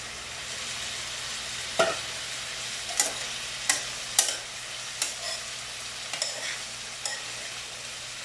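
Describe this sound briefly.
Sliced bitter gourd stir-frying in a frying pan: a faint steady sizzle, with a spatula scraping and knocking against the pan in short, irregular clicks throughout.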